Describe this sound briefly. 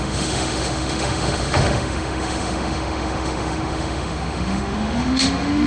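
City bus interior ambience.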